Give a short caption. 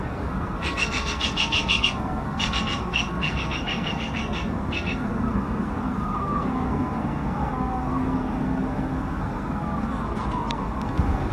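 A distant siren wailing, its pitch sweeping down and up again and again, over a steady low traffic rumble.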